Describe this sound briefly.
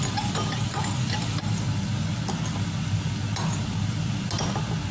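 Metal spoon stirring a sauce in a ceramic bowl, clinking against the sides.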